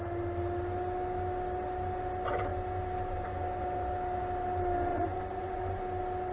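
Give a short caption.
John Deere tractor running, heard from inside the cab.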